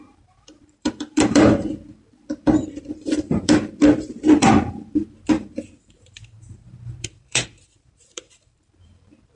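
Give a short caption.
FDM 3D-printed plastic iris mechanism worked by hand: sharp plastic clicks.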